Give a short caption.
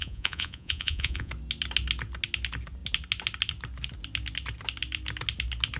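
Fast, continuous touch-typing on a Geonworks Frog TKL mechanical keyboard with Zaku linear switches (lubed with 3204 and filmed), GMK keycaps and poron plate foam.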